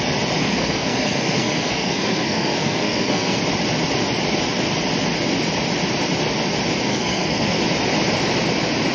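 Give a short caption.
KJ66 model jet turbine running steadily: a dense rushing noise with a faint high whine.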